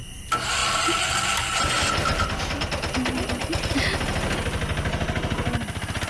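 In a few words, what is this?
auto-rickshaw engine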